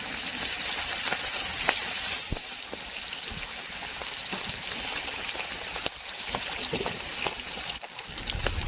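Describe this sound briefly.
Small whole fish frying in hot oil in a metal kadai: a steady sizzle and crackle. Now and then a perforated metal spatula clicks and scrapes against the pan as the fish are turned.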